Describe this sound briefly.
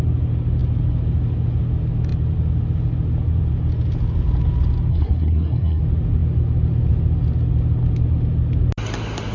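Cabin noise inside a moving highway bus: a steady low engine and road rumble with a few sharp knocks.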